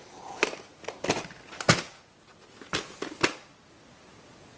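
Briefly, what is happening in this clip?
Objects being picked up and set down on a wooden table by hand.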